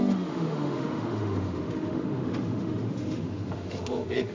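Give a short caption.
1983 Volkswagen Rabbit GTI's engine heard from inside the cabin, revving up in pitch under acceleration in several pulls and falling back between them.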